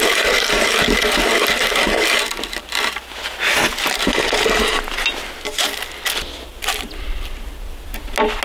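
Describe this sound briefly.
Hand brace and auger bit boring into a timber beam.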